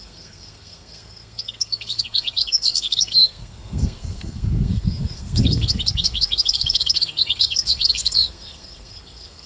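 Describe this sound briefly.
European goldfinch singing.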